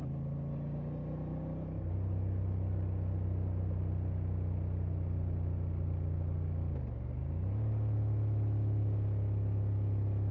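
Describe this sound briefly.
Honda Transalp XL750's 755 cc parallel-twin engine running steadily on the road under light throttle.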